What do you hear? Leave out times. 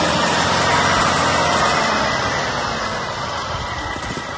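Volvo FH 460 tractor unit's six-cylinder diesel running as the truck pulls past and drives away, loudest early on and fading as it goes.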